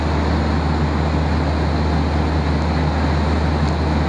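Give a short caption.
Airliner cabin noise.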